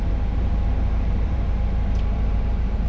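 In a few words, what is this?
crane engine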